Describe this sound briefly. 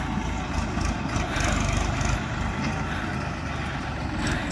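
New Holland 3230 tractor's three-cylinder diesel engine running as it tows a loaded trolley along a dirt track and up a slope.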